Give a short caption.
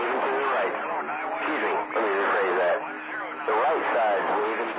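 A voice coming in over a CB radio receiver on channel 28 skip, thin with the highs cut off and unclear in words.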